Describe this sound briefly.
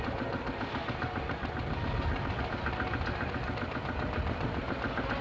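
Vintage tractor engines running with a rapid, steady knocking beat.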